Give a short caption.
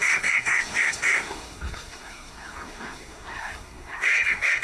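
A flock of geese honking.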